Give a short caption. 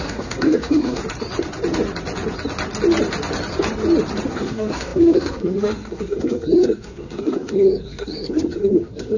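Domestic pigeons cooing, several birds overlapping in a continuous run of low, repeated calls.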